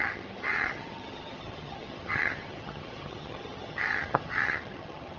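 A crow cawing five times in short, harsh calls: a pair, a single caw, then another pair. A steady hiss of stream water runs beneath, and two sharp clicks come near the end.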